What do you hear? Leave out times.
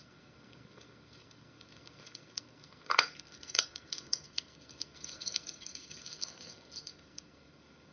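Small clear plastic containers of glitter being handled.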